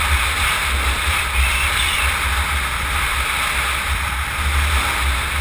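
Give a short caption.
Steady rush of wind buffeting a helmet-mounted camera's microphone at downhill speed, with a heavy low rumble.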